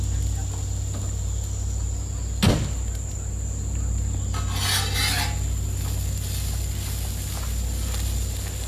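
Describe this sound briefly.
Predator inverter generator running with a steady low hum.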